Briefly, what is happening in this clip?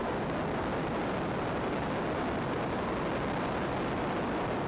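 Steady, loud rush of wind and motor noise from a Multiplex EasyStar electric foam model plane in flight, picked up by the action camera riding on board.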